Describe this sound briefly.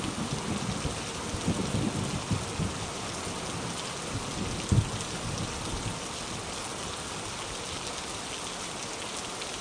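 Heavy rain pouring, a steady hiss of rain on leaves and ground.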